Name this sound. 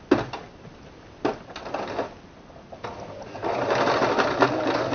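sewing machine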